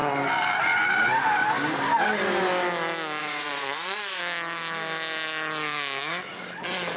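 Drift car engine held high in the revs with its tyres skidding. About halfway through the engine pitch dips and then climbs back up, and it rises again shortly after.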